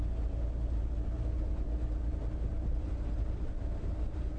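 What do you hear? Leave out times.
Semi-truck's diesel engine and road noise heard inside the cab while cruising at highway speed: a steady, loud low rumble with an even engine hum over it.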